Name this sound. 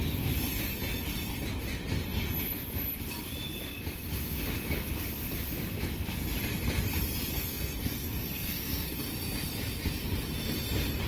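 freight train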